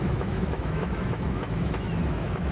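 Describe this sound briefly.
Steady street ambience of road traffic, with a constant low rumble underneath.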